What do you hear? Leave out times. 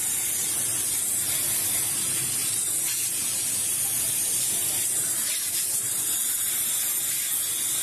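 Steam jet hissing steadily from the nozzle of a Scarpavapor steam shoe-cleaning machine as it is played over a shoe.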